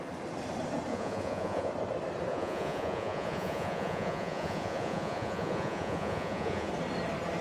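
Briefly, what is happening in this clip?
A freight train's cars rolling past on the main line, a steady rumble with the wheels clattering on the rails.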